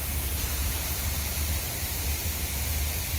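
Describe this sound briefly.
Steady outdoor background noise: a constant low hum under a faint even hiss, with no distinct events.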